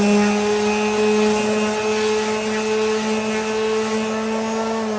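Electric random orbital sander running at a steady pitch while its pad sands the edge of a wooden stool leg to round it over. Near the end the motor is switched off and its pitch starts to fall as it winds down.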